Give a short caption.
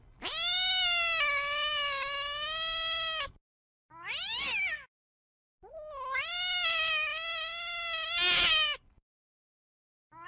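Domestic cat caterwauling in a fight: about ten long, drawn-out yowls, each wavering up and down in pitch, separated by short silent gaps. Two of the yowls carry a brief harsh crackle.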